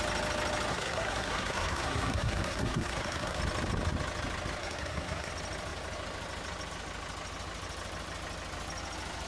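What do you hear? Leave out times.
CAT 3054C four-cylinder diesel idling steadily on a cold start after sitting for years.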